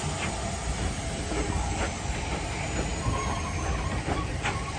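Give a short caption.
A pair of Bulleid Light Pacific steam locomotives, Taw Valley and Manston, rolling slowly past light engine: a steady low rumble of wheels on rail with irregular clanks, and steam hissing from around the cylinders.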